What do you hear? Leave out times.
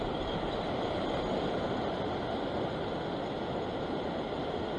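Surf washing over a rock platform.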